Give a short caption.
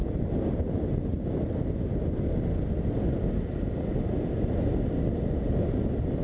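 Steady low wind rush on a helmet-mounted camera's microphone at road speed on a BMW F750GS motorcycle, with the engine and tyre noise blended in underneath.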